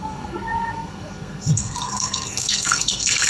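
Dark brewed tea concentrate poured through a stainless steel mesh strainer into a glass measuring jug, trickling and splashing. It starts faintly about one and a half seconds in and grows louder toward the end.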